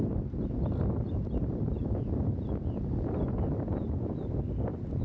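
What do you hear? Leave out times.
Wind buffeting the microphone.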